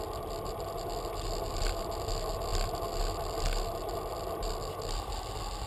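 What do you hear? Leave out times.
Bicycle rolling over stone-paved streets, heard through a frame-mounted action camera: a steady rush of wind on the microphone with the rattle of tyres and frame over the paving.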